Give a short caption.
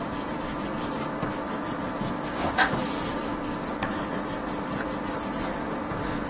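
Oil pastel stick rubbed over paper in short strokes: a faint, scratchy scrubbing.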